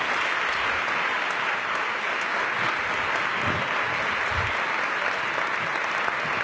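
Large audience applauding in a hall, steady sustained clapping.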